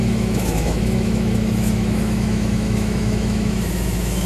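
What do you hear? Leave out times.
Flatbed tow truck's engine running with a steady low hum while its winch pulls a car up onto the deck.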